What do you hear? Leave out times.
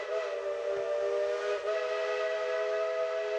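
Narrow-gauge steam locomotive's whistle, held as one long chord of several notes at once, wavering slightly in pitch now and then.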